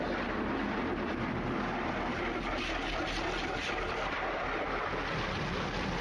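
Touch-free automatic car wash gantry (Water Wizard 2.0) spraying the car during its coloured-wax stage: a steady, loud rush of spray hitting the body, heard from inside the car.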